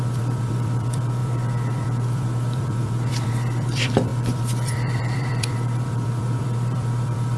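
Small metal clicks from a brass euro lock cylinder being worked by hand, with one sharp click about four seconds in and a louder, sharp metallic click-scrape near the end as the plug is pushed out of the housing with a metal plug follower. A steady low hum runs underneath.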